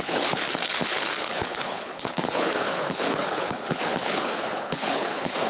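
Keller Graffity firework battery firing off in quick succession: a dense crackling hiss of bursting stars with sharp bangs scattered through it, fading near the end. It fires far quicker than expected, which the uploader puts down to a faulty unit.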